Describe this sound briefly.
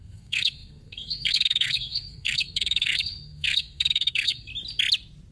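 Female prenjak calling.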